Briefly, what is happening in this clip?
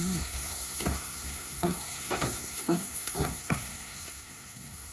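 Wooden spatula stirring king prawns, peas and onion frying in oil in an enamelled pan: a steady sizzle.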